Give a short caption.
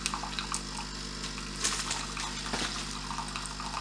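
Siemens fully automatic coffee machine dispensing hot water into a ceramic cup: the pump's steady hum under the splash of the stream filling the cup.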